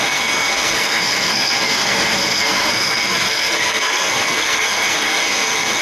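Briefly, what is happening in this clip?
Milling machine spindle running as an endmill cuts a metal part, a steady machine noise with a high-pitched cutting whine.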